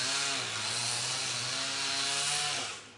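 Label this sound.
chainsaw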